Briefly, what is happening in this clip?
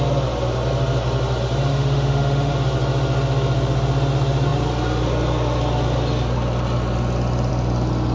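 Vermeer tracked mini skid steer's engine running steadily while the machine moves logs with its grapple and drives across the yard. A few light clicks or knocks come through over the engine.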